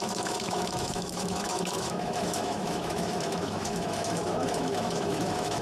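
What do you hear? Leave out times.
Small plastic toy diggers scraping and crunching through gravelly soil, in scattered small ticks and crackles, over a faint steady hum.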